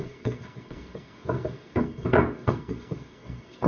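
Hands mixing and kneading roti dough in a glass mixing bowl: irregular soft knocks and scrapes against the glass, with a few louder knocks about two and three and a half seconds in.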